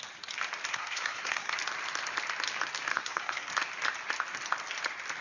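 Congregation applauding in a church: many people clapping, starting suddenly and holding steady.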